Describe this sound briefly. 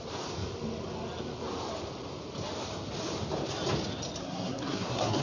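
Busy fish-market hubbub: background voices over a steady din of noise with scattered clatter.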